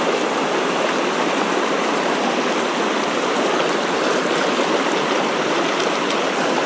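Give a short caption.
Steady rushing of stream water, an even hiss with no breaks.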